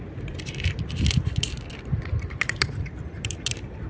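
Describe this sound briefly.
A cat eating from a plate.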